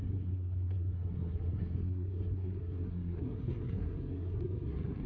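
A boat motor running steadily, a low droning hum that holds one pitch throughout.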